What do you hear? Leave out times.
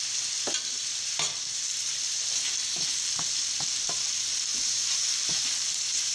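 Onions and capsicum sizzling in oil in a white ceramic-coated frying pan as chilli powder is stirred in with a wooden spoon, the spoon scraping and knocking against the pan.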